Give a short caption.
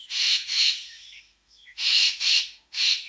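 Racket-tailed treepie calling: a long series of short, harsh calls, many coming in quick pairs or threes, with brief gaps between.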